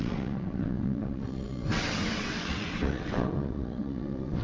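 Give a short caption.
Roller coaster train rumbling along its rails.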